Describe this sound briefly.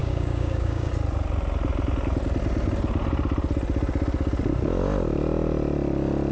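Yamaha YZ250F dirt bike's single-cylinder four-stroke engine running under way, its pitch rising and falling with the throttle.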